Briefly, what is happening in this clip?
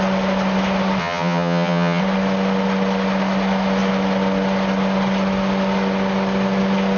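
Biomass shredder running: a loud, steady hum over a dense rushing noise, with no change in speed. Wild artichoke (cynara) stalks are being fed in to be ground fine, to 4 mm at most, for a pellet mill.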